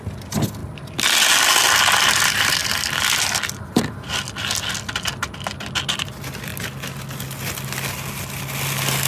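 Wood litter pellets poured into a plastic litter box, a loud rattling pour about a second in, then pellets shifting and clicking under a hand. A plastic zip-top bag of hay crinkles near the end.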